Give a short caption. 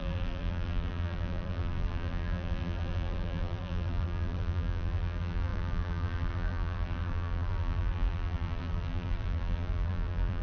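A tractor-trailer rolls slowly past at close range, with a steady deep rumble from its diesel engine and tyres.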